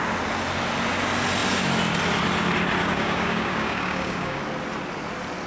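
Boeing 737-800's CFM56-7B jet engines at takeoff power during the takeoff roll: a rushing jet noise that grows to its loudest about two and a half seconds in and then fades as the plane moves away, with a low hum dropping slightly in pitch as it passes.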